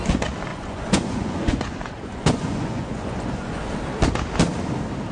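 Aerial fireworks shells bursting: about seven sharp bangs at irregular intervals, the loudest about two and a half seconds in, over a continuous rumble of further bursts.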